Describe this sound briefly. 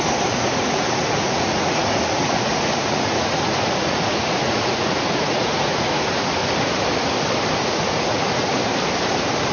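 Waterfall cascading over boulders in a rocky mountain stream: a steady rushing of white water.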